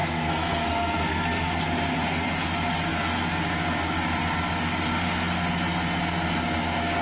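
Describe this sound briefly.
Kubota B2710 compact tractor's three-cylinder diesel engine running steadily while driving its 72-inch belly mower deck through grass. The pitch dips briefly and recovers late on.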